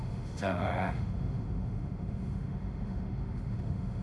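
Steady low rumble of a Toyota Vios's engine and tyres, heard from inside the cabin of the moving car.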